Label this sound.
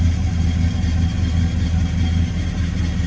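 car engine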